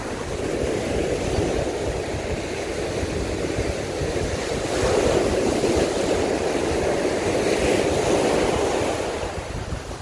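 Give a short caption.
Surf breaking on a sand beach in a choppy sea.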